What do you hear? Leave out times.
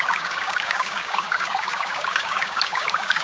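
Steady trickling, running water, like a small stream, dense with small splashing ticks.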